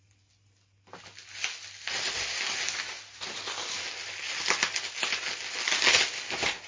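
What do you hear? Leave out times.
Bubble wrap and plastic packaging crinkling and rustling as it is handled, with many small crackles.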